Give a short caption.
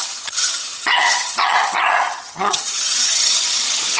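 A small remote-control toy helicopter's motor and rotor whine steadily, the pitch wavering a little with the throttle.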